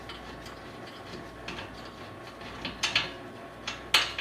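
Hand tools and steel bolts clinking while a front brake caliper is unbolted: light clicks at first, then several sharp metal-on-metal clinks in the last second and a half.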